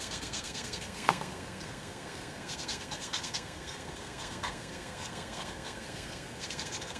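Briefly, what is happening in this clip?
Stampin' Blends alcohol marker scratching quickly back and forth on cardstock as a stamped image is coloured in: faint, in runs of rapid strokes with short pauses between.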